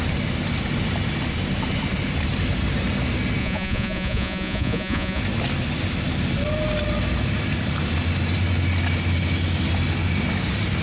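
Steady low drone of a tugboat's machinery running, growing a little stronger about eight seconds in.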